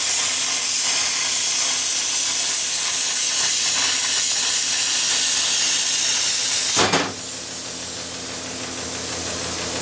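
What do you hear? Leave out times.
Hand-held plasma cutter cutting through steel plate.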